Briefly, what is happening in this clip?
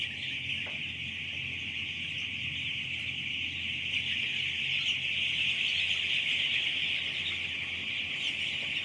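A large flock of 10-day-old broiler chicks peeping all at once in a dense, continuous high chorus over a low steady hum. The chorus grows gradually louder.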